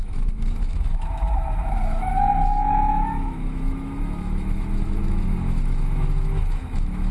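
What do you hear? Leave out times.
Corvette Z06's V8 revving up and down hard through a drift run, heard from inside the cabin.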